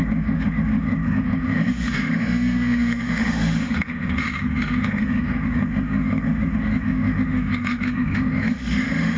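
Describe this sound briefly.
Hobby stock race car's V8 engine running at low speed, heard loud from inside the cockpit.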